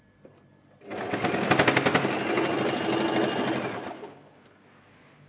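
Electric sewing machine stitching at speed for about three seconds, the needle strokes coming in a fast even run that starts about half a second in and winds down to a stop, as elastic is sewn onto the edge of cotton fabric.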